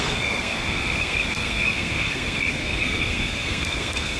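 A steady, high-pitched night chorus of calling animals, heard as a continuous shrill trill, with a few faint crackles from a small wood campfire.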